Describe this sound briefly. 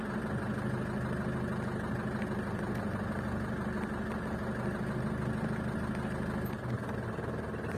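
Ragasa truck's engine running at low speed during a slow parking manoeuvre, heard from inside the cab. The steady drone shifts a little in pitch as the truck moves.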